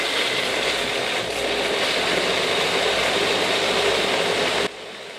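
Personal bullet-style blender running, its motor and blade churning a thick ice cream and Oreo shake. About five seconds in the sound drops suddenly to a quieter steady running.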